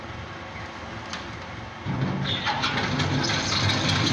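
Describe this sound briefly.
Diesel engine of a concrete mixer pump running steadily.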